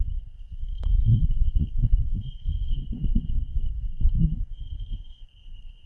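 Steady high insect trilling that keeps up without a break, louder in stretches, over irregular, gusty low rumbling. Two sharp clicks, about a second in and just past four seconds.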